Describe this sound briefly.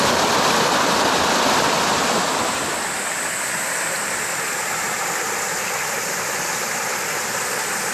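Mountain headwater stream running over rocks and small cascades.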